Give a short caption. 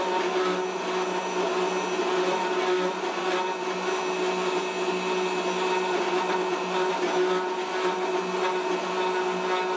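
Router motor of a multi-spindle gunstock duplicating carver running steadily at high speed, its row of bits cutting English walnut gunstock blanks for the final shaping.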